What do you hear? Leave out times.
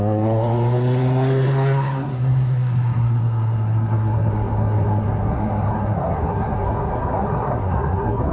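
Class 56 diesel locomotive 56105 hauling a train of log-laden timber wagons past.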